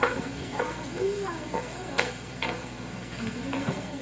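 Stir-frying broccoli and shrimp in a pan: a spatula stirs and scrapes the food, knocking sharply against the pan about five times, over a steady sizzle.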